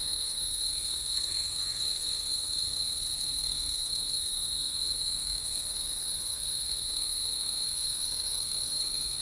台北市士林區溪山里 - Early in the morning
Frogs calling, Cicadas, Sony PCM D50 + Soundman OKM II
信義區, 台北市 (Taipei City), 中華民國, 23 June 2012, 05:35